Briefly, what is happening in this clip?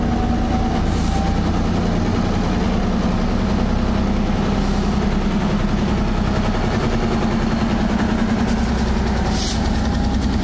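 Diesel locomotive's engine running loud as it rolls past close by, with a few sharp clanks from the running gear early on.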